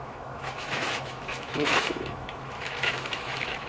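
Small metal screws clinking and rattling as they are picked through and handled, with a louder clatter about two seconds in.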